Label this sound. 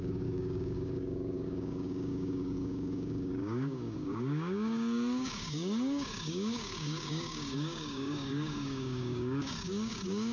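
snowmobile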